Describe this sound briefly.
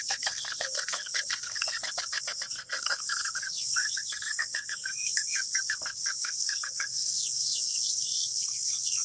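Rufous treepie nestlings begging.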